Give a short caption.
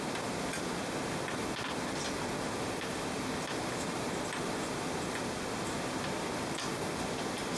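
Scattered light clicks and ticks of a small screwdriver and loosened screws on the metal heatsink and fan assembly of an HP G60 laptop as it is unscrewed from the motherboard.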